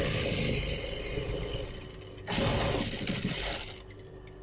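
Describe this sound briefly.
Industrial sewing machine stitching in short runs.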